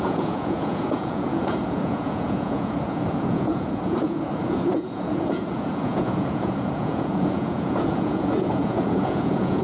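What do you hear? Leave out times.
Passenger carriage of a heritage train rolling along at speed: a steady rumble of wheels on rails, with scattered short clicks and knocks.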